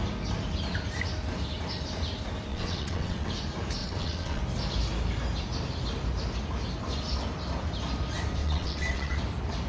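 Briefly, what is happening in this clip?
Small birds chirping over a steady low rumble.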